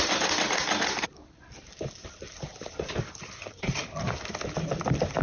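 Squeeze-handle metal flour sifter clicking in a quick, even rhythm, about eight clicks a second, as flour is sifted into batter; it stops about a second in. After that, a silicone whisk stirs thick pancake batter in a bowl, with softer, irregular strokes and a few light knocks against the bowl.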